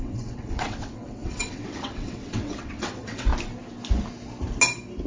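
Scattered clicks and clinks of a fork against a ceramic bowl and of crab legs being handled in a metal tray while eating, with the sharpest clink near the end.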